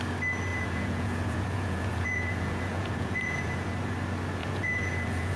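Panasonic CS-PC18DKH-7 split air conditioner's indoor unit beeping four times, short high beeps spaced a second or two apart, each one acknowledging a command from the remote control. A steady low hum runs underneath.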